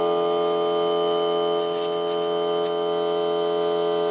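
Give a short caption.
Ryobi P739 18-volt cordless air compressor running steadily with a constant hum while it inflates a car tire through its hose.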